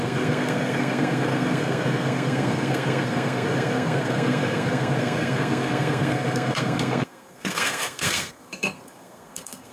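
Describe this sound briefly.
Steady hum of an air fryer running, under spoon and container clinks and clatter.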